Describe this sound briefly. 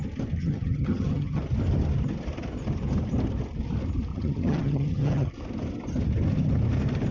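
Car heard from inside the cabin driving over a broken, potholed and wet road.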